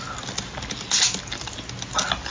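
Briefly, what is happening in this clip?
Close-miked eating of a spicy braised rabbit head: chewing and gnawing at the meat, with many sharp, irregular clicks and smacks from lips, teeth and bone.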